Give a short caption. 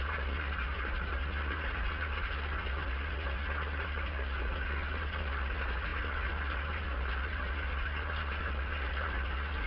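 Steady hiss with a constant low hum underneath, unchanging throughout, with no distinct sound standing out.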